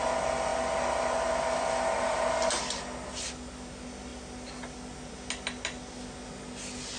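Central Machinery mini mill's spindle motor running with a steady whine, which stops about three seconds in. A few sharp metal clicks and knocks follow as the graphite mold part is taken out of the machine vise.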